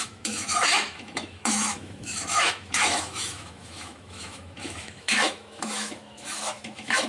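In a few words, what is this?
ladle scraping pan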